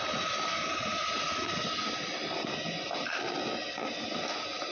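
Electric hand mixer running in a bowl of thick ground-lentil batter, beating air into it so it turns light and puffy, with a steady motor hum and several short knocks and clatters in the second half.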